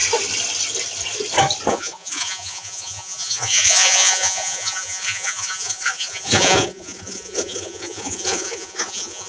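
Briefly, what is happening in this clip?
Hand-washing dishes at a sink: tap water running and splashing while plastic basins, cups and metal utensils clink and knock against each other.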